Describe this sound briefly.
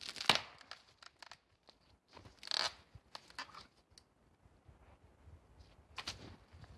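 Dead wood cracking and snapping as a pole is levered between two tree trunks and broken by hand, with several sharp cracks.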